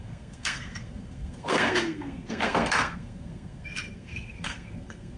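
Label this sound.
toys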